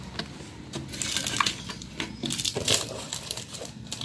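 Packaging being handled and crinkled while a parcel is unboxed, in irregular crackling bursts that cluster between about one and three seconds in, with another brief one near the end.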